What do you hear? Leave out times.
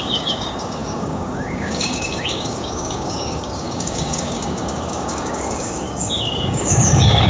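Wild birds chirping and singing in several bursts over a quiet steady background.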